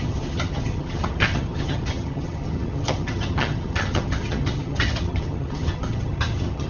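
Tarot cards being shuffled by hand: soft, irregular clicks and rustles over a low steady hum.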